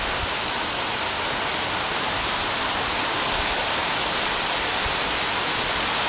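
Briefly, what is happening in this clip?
Steady rustling hiss of wind through leaves.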